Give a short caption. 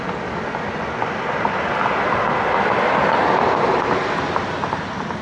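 Road traffic.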